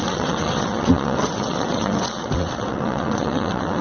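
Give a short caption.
Plastic packaging being handled and pulled off a long parcel: a continuous crackling rustle with a few sharp clicks.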